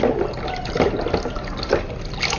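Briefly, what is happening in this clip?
Water splashing and sloshing in a plastic tub as a hand swishes and scrubs plastic toy trucks through it, in irregular splashes.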